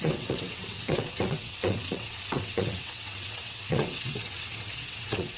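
Grated potato galette frying in oil in a small pan: a steady low sizzle, with short scrapes and taps of a spatula pressing and shaping the cake against the pan, about two a second at irregular spacing.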